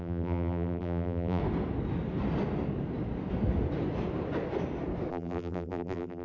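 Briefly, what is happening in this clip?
New York City Subway R188 train coming in from the tunnel and running past alongside the platform, a loud rumble with a rapid string of clicks from the wheels over the rail joints as the cars go by.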